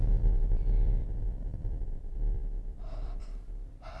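A deep, low rumble with a steady hum above it, slowly fading, with two short breathy gasps about three seconds in and at the very end.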